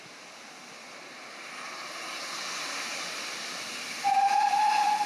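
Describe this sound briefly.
GWR Large Prairie 2-6-2T steam locomotive 5199 approaching.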